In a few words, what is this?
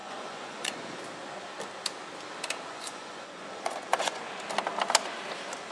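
assembly line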